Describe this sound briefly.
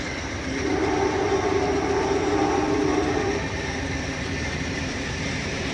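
Amtrak P42 diesel passenger locomotive approaching: two long air-horn blasts.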